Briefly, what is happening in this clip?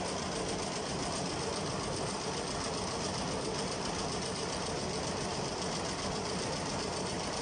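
Multi-head Richpeace industrial embroidery machine running, its needles stitching in a steady, rapid mechanical rhythm.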